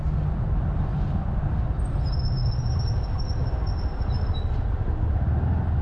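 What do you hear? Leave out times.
Motorbike engine and road noise heard from a bike-mounted action camera while riding through city traffic, running steadily with small shifts in engine note.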